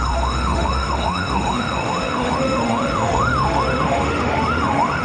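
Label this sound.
siren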